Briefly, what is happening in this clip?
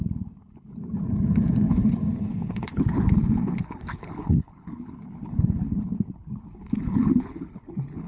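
Muffled underwater sound from a camera held below the surface while snorkeling.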